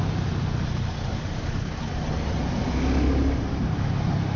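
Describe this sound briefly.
Motorcycle running at road speed, its engine mixed with wind rushing over the microphone.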